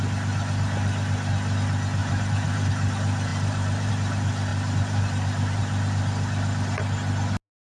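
Lexus IS250's 2.5-litre V6 idling steadily, with one faint click about six and a half seconds in; the sound cuts off suddenly just before the end.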